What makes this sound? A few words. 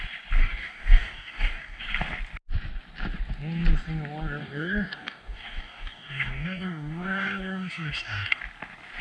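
footsteps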